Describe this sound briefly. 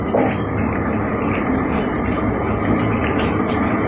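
Red silicone spatula stirring a wet jackfruit and prawn curry in a metal pan: faint wet stirring and scraping.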